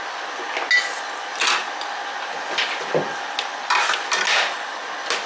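Handling noise: a handful of sharp clicks and knocks as cables and connectors are picked up and moved about on the open delay unit's metal chassis, the loudest a little before the end.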